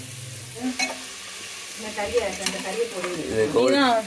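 Chicken and onions sizzling as they fry in a pot while a spoon stirs them, with a few sharp clinks of the spoon against the metal. Near the end a voice calls out loudly, its pitch rising and falling.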